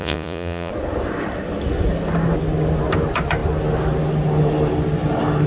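A few sharp plastic-on-metal clicks about three seconds in as a 3D-printed cable clip is pressed into the aluminium L-track. Under them, the steady hum of a motor vehicle's engine comes in about one and a half seconds in and grows louder.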